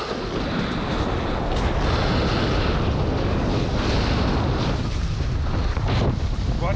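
Strong wind buffeting an action camera's microphone while kitesurfing, with water rushing and splashing as the board skims across choppy water; a steady, heavy rush.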